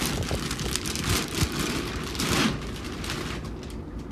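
Clear plastic bag crinkling and rustling as it is pulled off a drain snake, dying down toward the end, with a single sharp knock near the end.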